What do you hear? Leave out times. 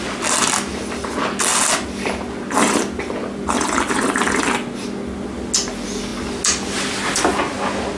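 Red wine being sipped and slurped in the mouth, a series of short noisy slurps and swishes.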